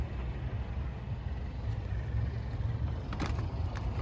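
Wind buffeting the phone's microphone, a steady low rumble that surges and falls, with a few light clicks about three seconds in.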